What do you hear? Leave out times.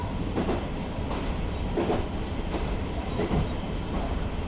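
Diesel railcar running over jointed track, heard from the driver's cab, with a steady run of wheel clicks at the rail joints.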